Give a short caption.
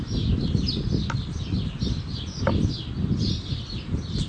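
Small birds chirping rapidly and continuously, over a low background rumble.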